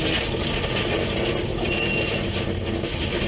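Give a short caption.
Rally car's engine heard from inside the cabin, under hard load on a gravel stage.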